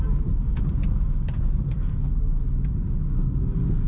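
Steady low rumble of a Honda car's engine and road noise, heard inside the cabin while it drives along.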